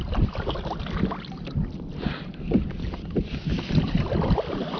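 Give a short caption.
Water splashing and lapping against a kayak's hull as it is paddled, in many small irregular splashes, with wind rumbling on the microphone.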